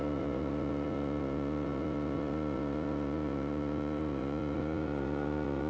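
KTM Duke 200's single-cylinder engine running through an SC Project SC1-R exhaust with a powerbomb header, steady at first, then with its revs climbing slowly over the last few seconds.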